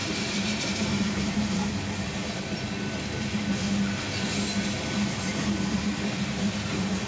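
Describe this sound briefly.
Union Pacific covered hopper cars rolling past: a steady rumble and clatter of steel wheels on rail, with a few brief high-pitched wheel squeals.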